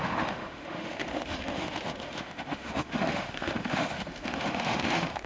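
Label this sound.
tent fabric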